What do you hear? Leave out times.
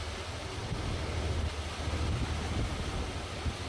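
Wind buffeting the microphone: a loud, steady rush with an uneven low rumble that swells and fades beneath it.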